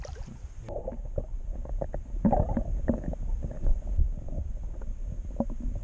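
Water sounds heard through a camera dunked under a lake's surface, beside a hooked bass on the line: muffled gurgling, a low rumble and scattered bubbly knocks. About half a second in, the sound turns dull and muffled as the camera goes under.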